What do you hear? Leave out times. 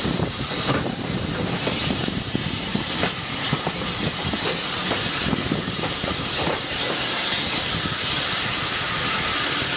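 Steam-hauled passenger train in motion, heard from an open carriage window: the steady rumble and rush of the moving coaches, with scattered sharp clicks of wheels over rail joints.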